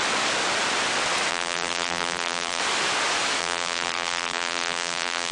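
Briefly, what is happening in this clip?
Wind rushing over the microphone in the open cockpit of a 1942 Boeing Stearman biplane in aerobatic flight, with the engine running underneath.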